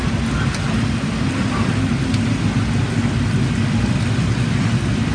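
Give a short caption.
Double-stack intermodal freight train rolling past: a steady low rumble of steel wheels on rail, with rain falling.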